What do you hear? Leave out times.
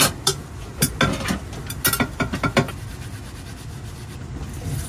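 Washing up at a small stainless-steel kitchen sink: tap water rushing in short loud spurts and a longer fainter run, with knocks and clinks of pans and dishes.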